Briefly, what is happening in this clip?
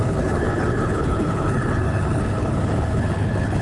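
Helicopter engine and rotor running on the ground after landing, heard from inside the cabin.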